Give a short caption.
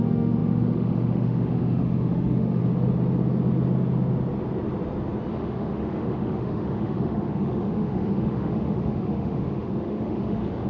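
Car cabin noise while driving at road speed: a steady low engine drone over tyre and road hiss.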